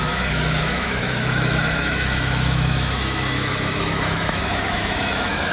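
Black+Decker 18V cordless leaf blower running steadily: a continuous rush of air with a motor whine.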